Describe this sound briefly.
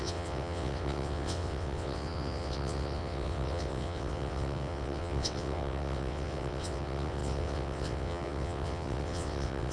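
Water trickling and dripping steadily from a small spring, with scattered small clicks.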